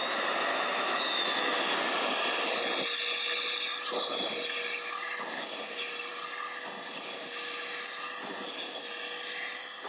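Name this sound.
wet dry vacuum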